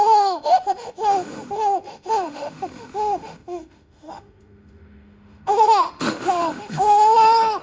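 Ten-month-old baby laughing in a run of short, high-pitched bursts. The laughter stops for about two seconds after four seconds, then resumes near the end with a longer held note.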